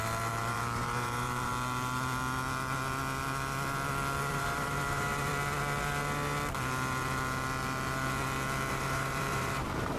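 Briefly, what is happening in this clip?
BMW R1200 GS Adventure's boxer twin under hard acceleration on the highway.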